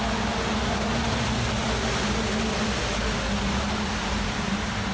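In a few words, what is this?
traffic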